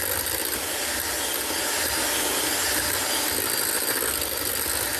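Electric hand mixer running steadily, its beaters whipping boiled potatoes and milk into creamed potatoes in a metal saucepan.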